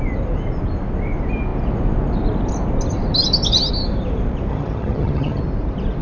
Île Renote, Trégastel, France - Robin Redbreast and distant sea [Ile Renote ]
Un Rouge-gorge dans un arbre, la mer et du vent en arrière plan.
A Robin Redbreast close and the sea heard from the other side of the peninsula.
April 2019.